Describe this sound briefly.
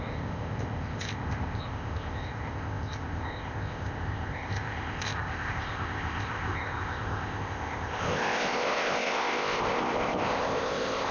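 Norfolk Southern GE C40-8W diesel locomotives moving slowly along street track, engines running with a steady low rumble.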